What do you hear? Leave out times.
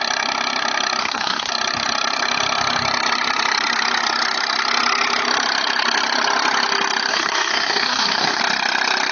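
Massey Ferguson tractor's diesel engine running steadily under load while pulling an 11-tine cultivator through dry soil. It grows steadily louder as the tractor comes closer.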